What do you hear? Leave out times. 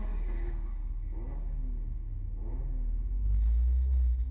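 Mini's four-cylinder engine heard from inside the stripped, bare-metal cabin, running at low revs with throttle blips that rise and fall.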